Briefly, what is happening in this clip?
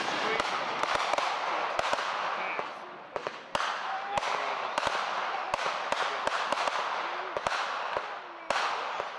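Fireworks going off without a break.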